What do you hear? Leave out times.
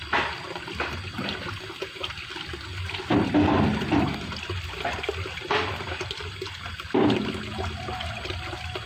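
Water trickling in a small irrigation ditch.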